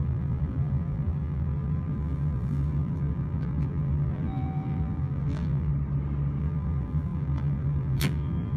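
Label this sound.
door interlock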